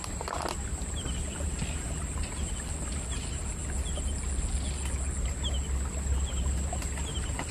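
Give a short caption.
Outdoor ambience dominated by a steady, high-pitched insect drone, with a low steady rumble underneath.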